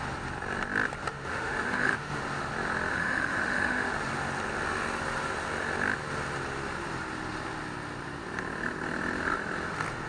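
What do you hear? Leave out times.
Motorcycle engines revving and riding, their pitch rising and falling again and again.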